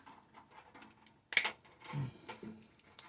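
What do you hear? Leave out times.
Scattered clicks and rustles of insulated car wiring and a hand wire tool being worked.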